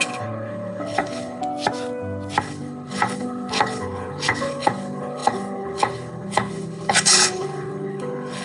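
Kitchen knife chopping a cucumber on an end-grain wooden cutting board: a steady run of sharp knife strikes on the wood, about one every two-thirds of a second, with a brief rustling noise about six and a half seconds in.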